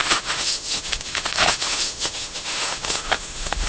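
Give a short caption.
Plant leaves and stalks being torn and cut by hand with a small knife: irregular tearing, snapping and rustling strokes.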